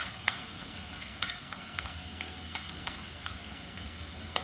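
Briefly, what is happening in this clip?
Rice and vegetables sizzling in a frying pan on a portable gas stove while being stir-fried, with a plastic spatula scraping and tapping against the pan at irregular intervals.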